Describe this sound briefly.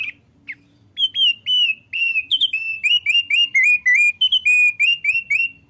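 Male thick-billed heleia (opior paruh tebal) singing: a few short, separate whistled notes.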